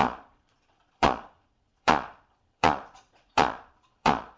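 A hammer striking wooden wall framing overhead in six sharp blows, roughly one a second and quickening slightly toward the end, as the framing is knocked apart during demolition.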